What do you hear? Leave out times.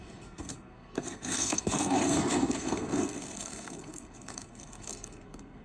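Dry cat kibble being scooped out of a plastic tub with a plastic scoop.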